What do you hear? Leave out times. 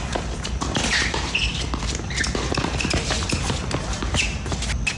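Tennis balls struck by rackets and bouncing on a hard court during doubles rallies: scattered sharp pops.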